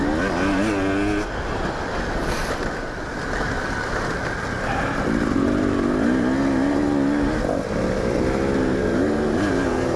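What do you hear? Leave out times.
Motocross dirt bike engine revving hard on the track, its pitch climbing and dropping again and again as the rider accelerates and shifts gears.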